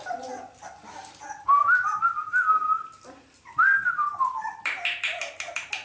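Young puppies whining: a drawn-out high whine, then a shorter one falling in pitch, followed near the end by a quick run of sharp clicks.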